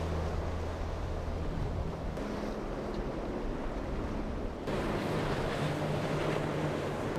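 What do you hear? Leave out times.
Powerboats running through breaking surf: a steady engine hum under the rush of waves and hull spray, with wind on the microphone. The sound changes abruptly a few times as one boat's pass gives way to the next.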